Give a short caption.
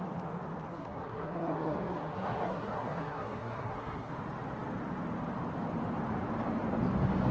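Bicycle riding along a concrete sidewalk.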